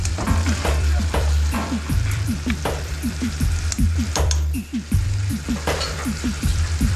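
Chicken pieces sizzling in a pan of lemon juice and pan juices while being stirred, the utensil knocking and scraping against the pan now and then. A steady low hum runs underneath.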